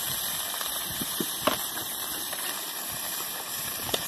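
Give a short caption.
Butter sizzling and spattering in a hot pan on a portable gas burner.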